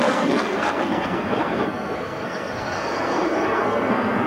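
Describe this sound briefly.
Delta-wing canard fighter jet flying past.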